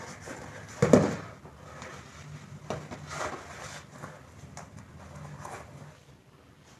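White high-top sneakers being put on and laced by hand: faint rustling and scuffing of the shoe and laces, with one louder thump about a second in and a few softer knocks after.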